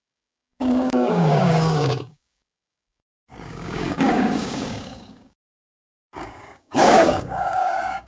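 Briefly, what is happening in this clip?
Big cat roaring and snarling: a series of about five loud, separate calls with dead silence between them. The first call drops in pitch.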